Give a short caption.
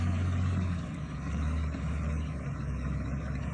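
Bulldozer's diesel engine running steadily under load, its low drone dipping briefly several times.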